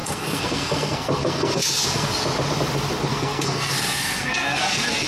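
U.S. Plywood Corp. 2-6-6-2 steam locomotive No. 11 rolling slowly without steam, moved by a diesel locomotive: its wheels and running gear knock and clank over and over, under the steady low drone of the diesel. A short hiss comes about one and a half seconds in and a falling metal squeal about four and a half seconds in.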